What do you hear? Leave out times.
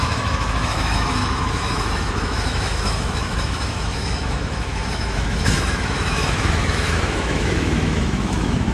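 Mud boat surface-drive engines running steadily under way.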